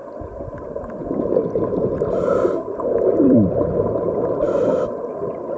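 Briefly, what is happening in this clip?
Scuba diver breathing through a regulator, heard underwater.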